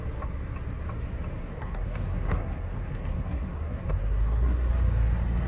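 Car driving: a steady low rumble of engine and road noise that grows louder about three and a half seconds in, with a few scattered light clicks.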